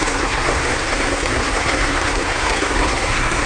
nature preserve, Lange Dammwiesen / Annatal, Stranggraben, small stream between two lakes (Großer u. Kleiner Stienitzsee).
(Sony PCM D50, DPA 4060)
Germany